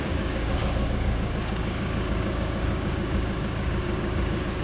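2016 Chevrolet Colorado's 2.8L Duramax four-cylinder turbodiesel idling steadily just after start-up, heard at the tailpipe of a freshly fitted Magnaflow 3.5-inch Black Series filter-back exhaust. The note is mild and close to stock.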